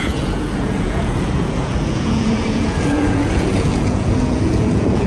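City street ambience with a motor vehicle's engine running nearby, over a steady low rumble of traffic.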